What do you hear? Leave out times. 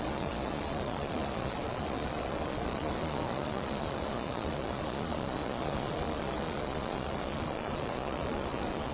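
Steady rushing of a river in full flood, a fast, churning torrent of muddy water.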